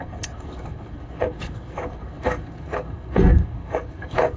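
Screwdriver turning a tight screw out of a power converter's sheet-metal faceplate: a string of short, irregular clicks and creaks, with one louder knock about three and a half seconds in.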